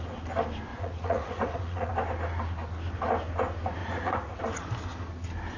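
A 3/4-inch brass tee being screwed by hand onto a taped threaded fitting: irregular light clicks and rubs, several a second, over a steady low hum.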